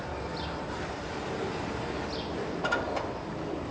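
Huss gyro tower's drive machinery running with a steady mechanical hum. A short high falling squeak repeats about every two seconds, and a brief clatter of clicks comes about three seconds in.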